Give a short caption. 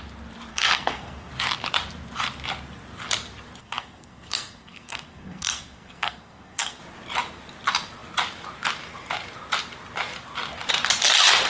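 Chips being bitten and chewed close to the microphone.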